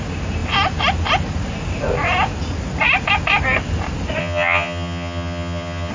青蛙ㄚ婆ㄟ家, 桃米里, Taiwan - Frogs chirping
Frogs chirping, Small ecological pool
Zoom H2n MS+XY
Puli Township, 桃米巷11-3號, September 2015